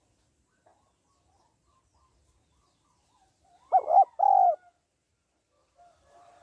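Female spotted dove cooing: a loud two-note coo about three and a half seconds in, then a fainter, softer coo near the end.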